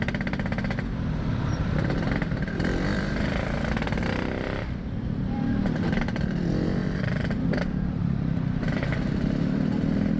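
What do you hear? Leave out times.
Yamaha RX-King's two-stroke single-cylinder engine running while riding, its pitch rising and falling several times as the throttle is opened and eased off.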